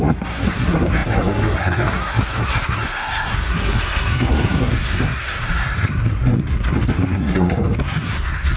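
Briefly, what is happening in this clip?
Mountain bike riding fast down a dirt trail strewn with dry leaves. Wind rushes over the helmet or chest camera's microphone, the tyres crunch over leaves and dirt, and the bike rattles over bumps.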